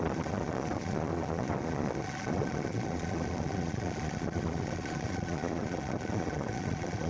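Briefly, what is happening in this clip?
A motor engine running steadily with a faint constant whine, mixed with rumbling wind noise on the microphone.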